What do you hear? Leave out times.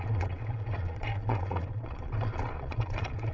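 Wind buffeting and road rumble picked up by a GoPro camera mounted on the handlebars of a moving bicycle, a steady low rumble with frequent clicks and rattles from bumps in the road surface.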